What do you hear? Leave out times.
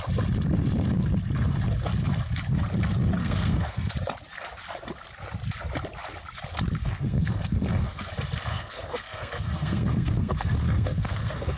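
Legs wading and splashing through shallow water.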